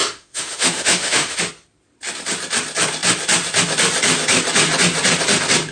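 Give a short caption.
Onion being grated on a stainless steel box grater.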